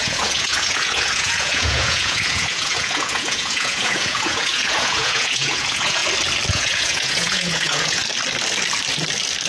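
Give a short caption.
Steady rush of water from heavy rain over a flooded yard.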